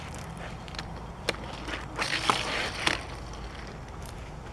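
Hot Wheels Bone Shaker die-cast toy car rolling along a plastic track, a steady light rolling noise broken by a few sharp clicks as it knocks against the track.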